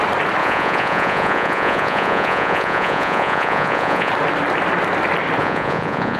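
Audience applauding, a dense even clapping that begins to die away near the end.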